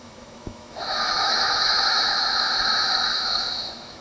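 One slow, steady exhale through the nose, a hissing breath that starts about a second in and lasts about three seconds: the exhale phase of box breathing (sama vritti pranayama).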